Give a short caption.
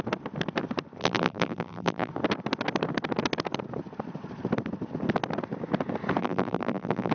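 Steady road and wind noise of a moving car.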